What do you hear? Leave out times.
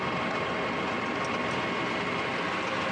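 Mahindra tractor's diesel engine idling steadily, with a few sharp metallic clicks as the backhoe's lock pins and levers are worked free.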